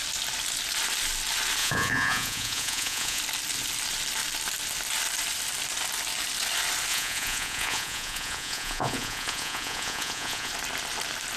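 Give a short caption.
Canned mackerel and garlic sizzling in oil in a frying pan.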